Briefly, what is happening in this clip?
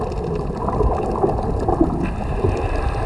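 Muffled underwater noise heard from inside a GoPro's waterproof housing: a steady low rumble and swish of water moving against the case, with a couple of faint clicks.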